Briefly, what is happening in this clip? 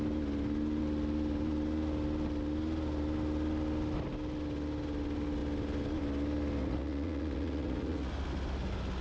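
Open dune buggy's engine running at a steady cruising speed over a desert dirt trail, with wind and tyre noise.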